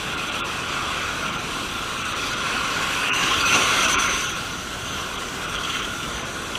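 Sea surf washing up the sand at the water's edge in a steady rush, swelling as a wave breaks close by about three and a half seconds in, with wind noise on the microphone.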